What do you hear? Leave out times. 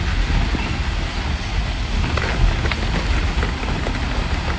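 Interior noise of a city bus driving on a wet road: a steady low rumble of the ride with tyre hiss, and a few knocks and rattles from the cabin.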